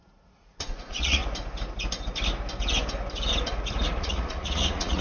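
International 340 crawler's engine running, with a steady low drone and a regular clatter laid over it. It comes in abruptly about half a second in.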